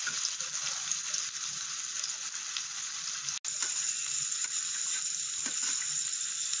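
Sliced red onions sizzling in hot oil in a kadai: a steady frying hiss, which cuts out for an instant about three and a half seconds in.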